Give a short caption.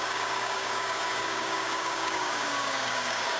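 Inside tool post grinder running at speed, its wheel grinding the jaws of a spinning three-jaw lathe chuck to true them: a steady high whine over a hiss.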